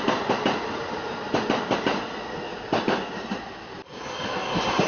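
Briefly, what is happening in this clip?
New York City subway trains. One pulls away on a far track with a rising motor whine and its wheels clacking in regular pairs over the rail joints.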